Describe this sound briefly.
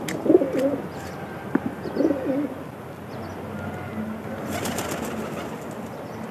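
Domestic pigeons cooing.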